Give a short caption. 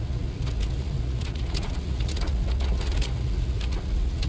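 Inside a moving car in rain: a steady low rumble of tyres and engine on the wet road, with scattered sharp taps of raindrops hitting the windscreen and body.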